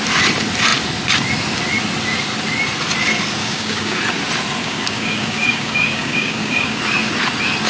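Soft clicks and rustles of a pigeon being handled. A repeated high chirp, about four a second, comes in two spells behind them.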